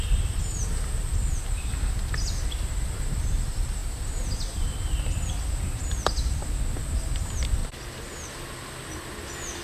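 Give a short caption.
Outdoor reservoir-side ambience.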